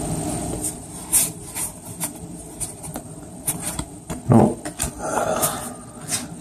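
Light rustling and soft clicks of trading cards and foil booster packs being handled and flipped through. About four and a half seconds in comes one short vocal sound, falling in pitch, which is the loudest moment.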